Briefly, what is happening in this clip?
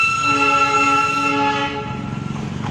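Darjeeling Himalayan Railway diesel toy train running past.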